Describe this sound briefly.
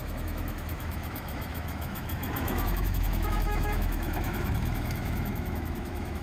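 Land Rover Series II driving past, its engine running steadily.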